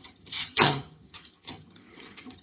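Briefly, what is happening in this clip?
Short clicks and knocks of parts being handled as solid bed-mount spacers are fitted over the bolts under a Creality Ender 5's build plate.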